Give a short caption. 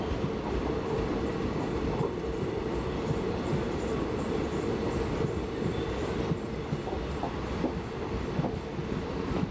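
Indian Railways ICF passenger coaches of a loco-hauled express rolling past close by: a steady rumble of steel wheels on the rails with clickety-clack over the rail joints. Brief high wheel squeals come a few times.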